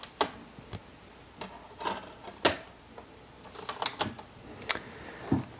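A CD being loaded into a laptop's disc drive: a scattering of sharp clicks and light knocks at irregular intervals as the disc and drive tray are handled.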